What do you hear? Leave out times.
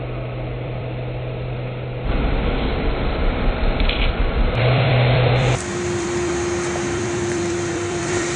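Steady machine hum over background noise, changing abruptly several times: a low hum.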